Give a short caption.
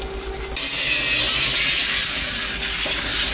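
Electric arc welding on 2.5 mm steel sheet with a small portable welder: the arc crackles and sputters unevenly over a steady hum.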